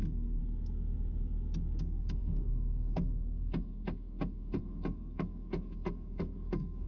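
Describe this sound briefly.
Car engine idling, heard from inside the cabin.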